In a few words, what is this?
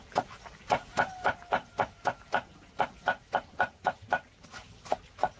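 chopping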